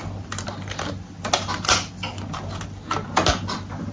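Clear plastic candle mold clicking and knocking as it is handled and pulled apart to release a wax candle: a few sharp clicks, the loudest just before two seconds in.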